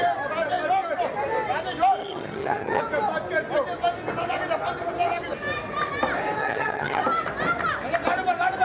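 Several people talking and calling out at once, with overlapping voices.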